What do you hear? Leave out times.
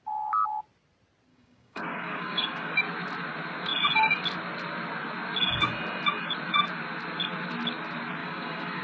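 Star Trek LCARS computer ambience.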